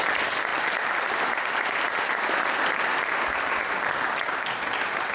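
Audience applauding: many hands clapping in a dense, steady clatter that breaks out suddenly.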